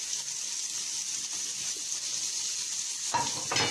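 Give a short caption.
Raw minced-meat chapli kebab patties sizzling on a hot electric grill plate as they are laid on one by one.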